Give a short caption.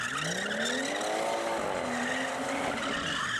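A car drifting in circles, its engine revving up and falling again and again while its tyres squeal and skid.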